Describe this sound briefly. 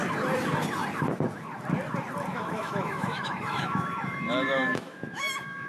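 Several car alarms sounding at once, overlapping wails and warbles with steady beeping tones, set off by the shock wave of a meteor's air burst.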